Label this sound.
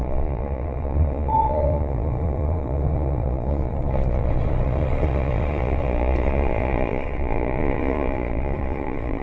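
car interior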